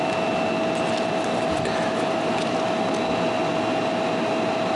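Steady machine hum with a constant whine running through it, under a few faint clicks of glossy trading cards being handled.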